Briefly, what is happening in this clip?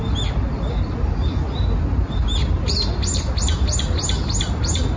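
Brown-eared bulbul calling in repeated bouts of quick, sharp high notes, with pauses between the bouts.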